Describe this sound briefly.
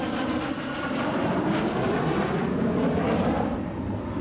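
Lockheed U-2's single General Electric F118 turbofan whining on a landing approach.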